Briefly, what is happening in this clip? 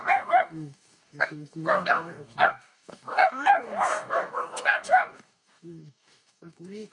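A dog and a puppy play-fighting, with barks, yips and growls coming in several bouts separated by short pauses.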